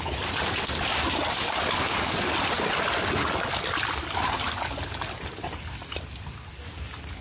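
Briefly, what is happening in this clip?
Water buffalo and its wooden-wheeled cart moving through wet mud.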